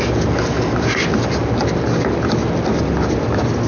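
Hand-held T30 Torx driver turning a door handle's retaining bolt: faint scraping with a few light clicks, over steady room hum.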